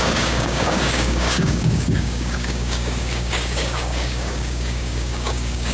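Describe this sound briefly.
Leather upholstery cover rustling and rubbing as it is pulled and smoothed over a button-tufted chair back.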